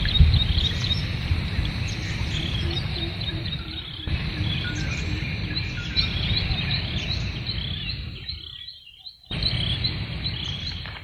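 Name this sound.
water sloshing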